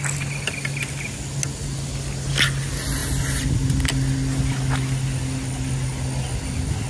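A steady low engine hum sets in just after the start and carries on, with a few sharp single clicks from a baitcasting reel being handled.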